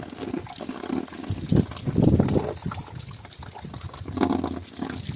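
Rainwater pouring in a thin stream from the end of a metal roof gutter and splashing into a plastic-lined barrel, coming and going in uneven surges.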